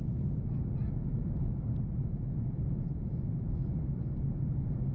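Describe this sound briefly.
Airliner cabin noise on the landing approach, heard from a window seat: a steady, even rumble of engines and airflow.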